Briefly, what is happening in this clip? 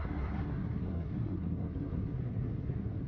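2015 Indian Roadmaster's Thunder Stroke 111 air-cooled V-twin running steadily while riding at road speed, with road noise.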